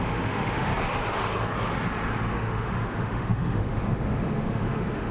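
Steady engine and road noise of a car driving, heard from inside the cabin as a continuous low rumble.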